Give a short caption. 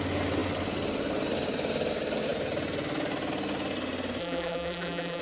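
Cordless Ridgid power tool with a sheet-metal shear head running steadily and chattering as it cuts through the steel of a car's rusted rear quarter panel.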